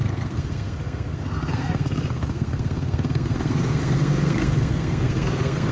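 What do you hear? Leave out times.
Small motorcycle engine running steadily at low road speed, a low hum with an even, rapid pulse.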